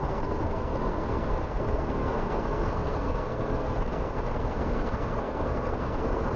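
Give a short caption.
Go-kart motor running at speed, heard from the driver's seat.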